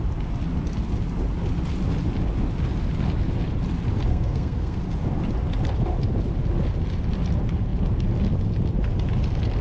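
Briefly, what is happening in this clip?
Wind rushing over an action camera's microphone together with the rumble of bicycle tyres rolling at speed, steady throughout, with many small ticks and crunches from the riding surface.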